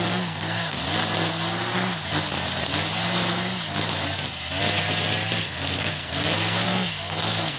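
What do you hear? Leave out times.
Backpack brush cutter's two-stroke engine running under load.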